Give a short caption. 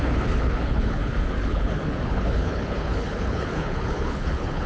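City street traffic noise.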